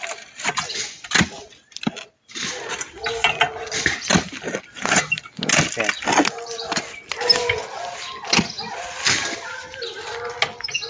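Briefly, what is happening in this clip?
A two-handled post-hole digger driven into stony soil.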